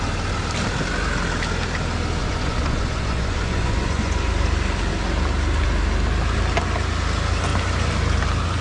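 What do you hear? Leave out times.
Land Rover Discovery 4 driving slowly through a rocky stream crossing.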